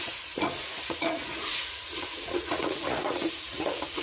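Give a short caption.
Wooden spatula stirring and scraping through a thick masala in a metal pot, in repeated strokes, over the sizzle of frying oil. Fresh coriander and mint leaves are being sautéed into the onion-tomato masala.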